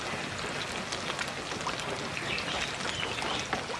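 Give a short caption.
Ash gourd leaf and lentil pakoras deep-frying in hot oil in a wok, with a dense, steady sizzle and crackle of bubbling oil.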